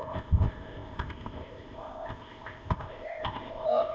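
A footvolley ball being struck during a rally: a few dull thuds of the ball off players' feet and bodies, the sharpest about three seconds in, under faint voices.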